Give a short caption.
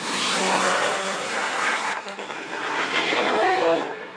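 Mitsubishi Lancer Evo X hill-climb race cars at full throttle, their turbocharged four-cylinder engines revving up and dropping back through gear changes as they pass. Several passes follow one another, each starting abruptly.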